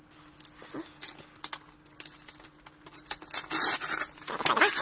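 Cardboard shipping box being opened by hand: small taps and scrapes, then packing tape tearing off the cardboard flaps a little under four seconds in.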